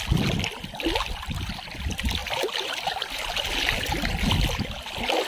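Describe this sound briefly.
Pond water sloshing and splashing unevenly as a person wades through it hauling a wet gill net, with irregular low bumps of movement.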